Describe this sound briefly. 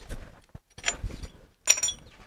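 Small steel pins and springs of a Richmond Lock Right lunchbox locker being handled at an open rear differential: a few sharp metallic clicks and clinks, scattered and spaced out, some with a brief high ring.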